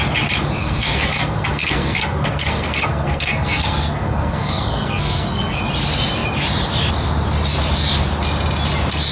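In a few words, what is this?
ratchet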